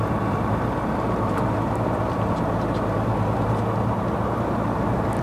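Steady low hum of the fishing boat's engine running, with a few faint clicks over it.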